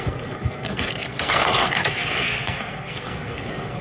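Cookbook pages being turned by hand: faint paper rustling with a few light taps, mostly in the first half.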